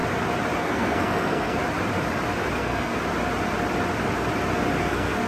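Car-wash dryer blowers (overhead producers of the drying system) running, a steady rush of air with a faint constant whine.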